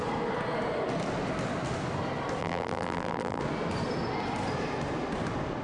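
Basketballs bouncing on a gym floor and striking backboards, irregular thuds, under the constant overlapping chatter of many children in a large echoing sports hall.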